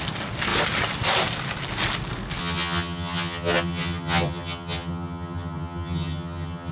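Dry cement being scooped and shaken out of a plastic bag into a plastic basin: a handful of short scraping, rustling sounds, the loudest about a second in, over a low steady hum.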